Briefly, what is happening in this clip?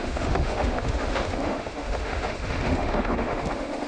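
Wind buffeting a mountain bike rider's action-camera microphone over the rumble of tyres on a dry dirt trail, with scattered clicks and rattles from the bike over bumps.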